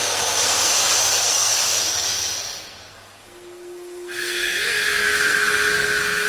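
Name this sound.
breathing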